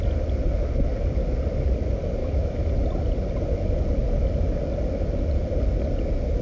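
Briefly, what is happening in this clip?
Fast river current heard underwater through a GoPro's housing: a steady low rumble and rushing with no distinct events.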